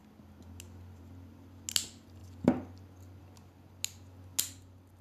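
Small keychain multitools being handled: a few sharp metallic clicks, with a heavier knock about two and a half seconds in.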